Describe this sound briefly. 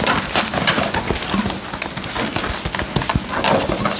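Puppies scrabbling and clambering about, making faint scattered clicks and light rustling as their claws and paws scratch at denim and the floor.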